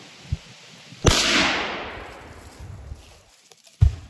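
A single gunshot about a second in, sharp and loud, with its echo trailing off over about a second.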